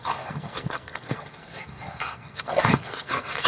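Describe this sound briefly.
An Alapaha blue blood bulldog and a blue Staffordshire bull terrier play fighting, the dogs' noises coming in irregular bursts.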